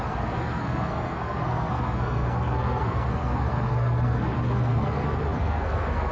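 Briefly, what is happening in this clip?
Steady low rumble of motor-vehicle noise.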